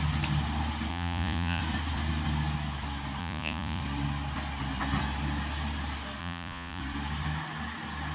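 Caterpillar D6R XL bulldozer's diesel engine running steadily as a low hum, easing a little near the end.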